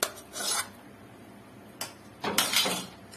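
A spoon tapping and scraping against a pan as fried cashews are pushed off it into thick halwa: a few sharp taps, then short scrapes, the longest about two seconds in.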